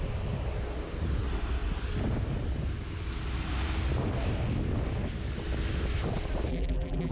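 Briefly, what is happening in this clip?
Wind buffeting the microphone over a steady rush of sea, with a faint steady motor hum underneath.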